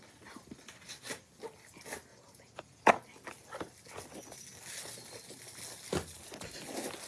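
Sealed trading-card box packaging being handled and pulled open: scattered light crinkles and clicks, with a sharp knock about three seconds in and another about six seconds in.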